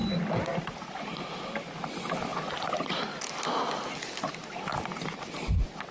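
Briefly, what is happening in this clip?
Minn Kota i-Pilot electric trolling motor running with a low hum.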